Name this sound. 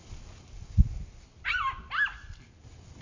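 dog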